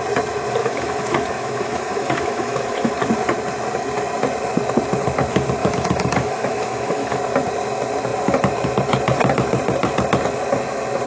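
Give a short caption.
KitchenAid stand mixer running steadily with its flat beater, stirring lye solution in a stainless steel bowl as goat milk is mixed in.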